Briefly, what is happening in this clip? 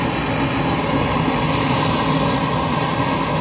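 Gas torch flame hissing steadily as it heats the copper tubing at a refrigerator compressor to unbraze the pipes.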